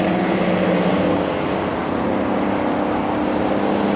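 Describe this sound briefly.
Mercury Verado four-stroke outboard running at speed, its engine note shifting up and down in pitch as the boat passes and turns.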